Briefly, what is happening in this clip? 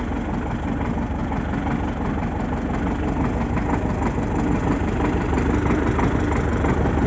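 Belarus MTZ-82 tractor's diesel engine idling steadily, a low, even running sound.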